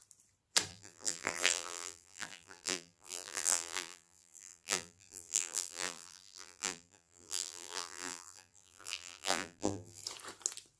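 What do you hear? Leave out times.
Hands squeezing, stretching and kneading a large lump of glossy slime mixed with foam beads: a continuous run of irregular squishy clicks and crackles.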